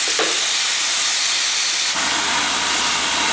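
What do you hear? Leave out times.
Oxy-fuel cutting torch hissing steadily as its pure oxygen jet burns through steel, the material glowing at ignition temperature.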